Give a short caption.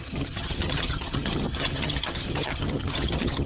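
Mountain bike ridden over a rough, rocky trail: a continuous rumble of tyres on stone with irregular rattles and knocks from the bike's frame and parts.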